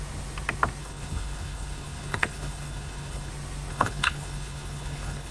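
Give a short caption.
Computer mouse button clicking a few times, some clicks in quick press-and-release pairs, over a low steady hum.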